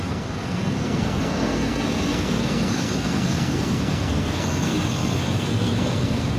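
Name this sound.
vehicle engine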